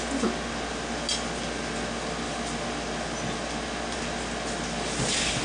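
Steady mechanical room hum in a kitchen, with a few light clinks of a utensil against a dish: one about a second in and several near the end.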